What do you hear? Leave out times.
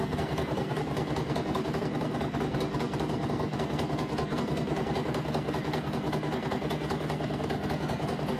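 2005 Honda VTX 1300's V-twin engine idling steadily as it warms up from a cold winter start.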